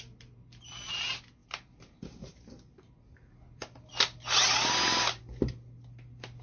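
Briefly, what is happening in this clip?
Cordless drill/driver.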